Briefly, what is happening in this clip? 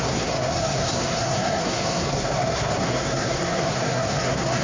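Cabin noise of a twin-turbine Super Puma helicopter in flight: a steady engine and rotor noise with a thin, constant whine over a broad hiss.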